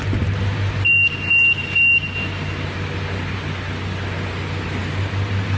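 Conveyor needle detector (REHOO NDC-A-300MM) sounding its alarm as a garment passes through its tunnel: three short, high beeps in quick succession, the signal that a needle or other metal has been detected. A steady low hum from the machine runs beneath, dropping away after the beeps and returning about five seconds in.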